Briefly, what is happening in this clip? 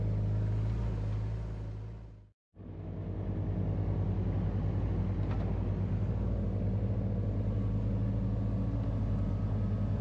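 Diesel engine of an earthmoving machine running steadily under work.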